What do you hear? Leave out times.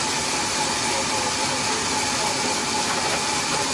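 Band sawmill running, a steady machine hum and hiss with a constant whine.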